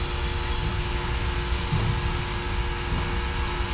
Kaliningrad, Russia, construction works
some building/construction works and distant sound of fountains
Kaliningradskaya oblast, Russia